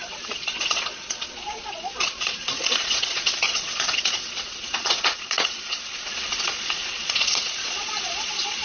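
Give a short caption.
Bacon frying in a pan on a gas stove: a steady sizzle with scattered sharp pops and crackles.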